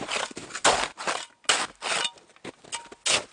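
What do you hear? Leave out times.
Snow shovel chopping and scraping into hard, crusty packed snow.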